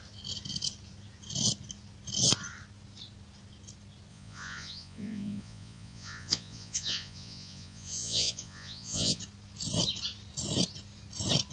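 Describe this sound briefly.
Short rasping strokes of a tool worked against cotton fabric.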